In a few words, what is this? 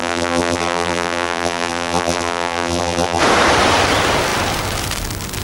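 crow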